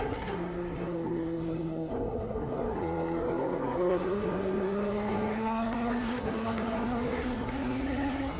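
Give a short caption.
Yamaha MT-09's three-cylinder engine at track speed, heard from an onboard camera: the pitch climbs under acceleration, drops sharply at each gear change and falls off in long slides when slowing for corners, over steady wind rush.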